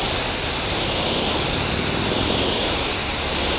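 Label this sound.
spray gun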